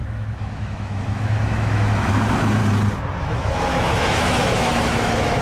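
Porsche 911 GT3 Cup (997) race car's flat-six engine under hard acceleration, growing louder as the car comes past and then pulling away with the engine note slowly climbing.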